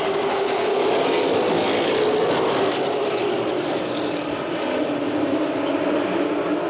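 A pack of short-track race trucks running at speed, their engines blending into one loud, steady drone.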